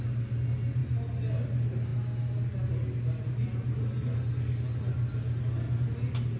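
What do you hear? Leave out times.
Meat sizzling on a tabletop Korean barbecue grill under a steady low hum, with indistinct voices in the background.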